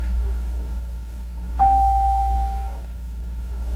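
A single ding: one clear, steady tone that starts sharply a little under two seconds in and fades out over about a second, against near silence.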